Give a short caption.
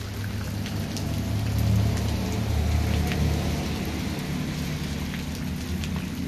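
Heavy rain falling steadily on wet ground: an even hiss of drops.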